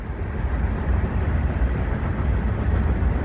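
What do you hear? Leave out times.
Union Pacific loaded coal train running past.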